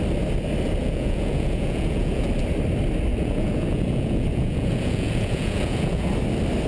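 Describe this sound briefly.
Steady, loud rush of wind and propeller-engine noise inside a small jump plane flying with its door open, with wind buffeting the microphone.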